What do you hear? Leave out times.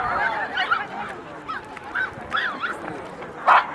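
Dogs barking and yelping in short, sharp bursts, with higher bending calls between them, over crowd chatter.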